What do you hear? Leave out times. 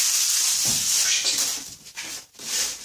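Cardboard packaging rustling and scraping as a small box is handled and worked open.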